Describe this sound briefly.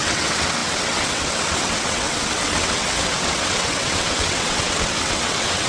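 Steady rushing of a waterfall pouring over rock ledges.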